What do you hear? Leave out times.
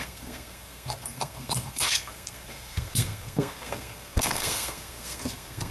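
Hose-fed steam iron pressing a fabric hem on a table: scattered knocks and taps as the iron is set down and pushed along, with hissing bursts of steam.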